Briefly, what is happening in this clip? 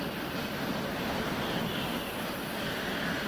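Shinkansen bullet train running past the platform at speed.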